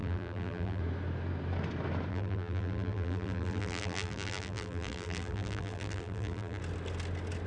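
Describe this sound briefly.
Bobcat skid-steer loader's diesel engine running with a steady low drone while its snowblower attachment throws a drift.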